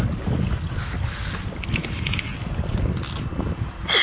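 Wind buffeting the microphone of an action camera on a kayak, an uneven low rumble. A few faint clicks come about two seconds in.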